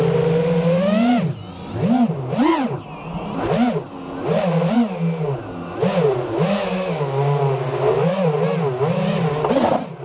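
FPV racing quadcopter's motors and propellers whining under steady throttle, then from about one and a half seconds in revving up and down in repeated swoops. Near the end they become quick short blips.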